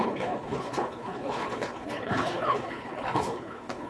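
Indistinct, overlapping chatter of spectators' voices, with a sharp clap-like sound about three and a half seconds in.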